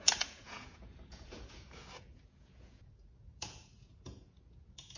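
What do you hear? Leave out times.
Clicks, taps and knocks of aluminium extrusion frame parts of a Creality Ender 3 V2 3D printer being handled and screwed together with a hex key. The sounds come scattered.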